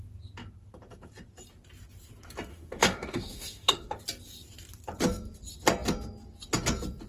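Light metal clicks and knocks, irregular and starting about two and a half seconds in, as a billet aluminium cylinder head is worked down over the studs of a two-stroke bicycle engine, past the exhaust pipe.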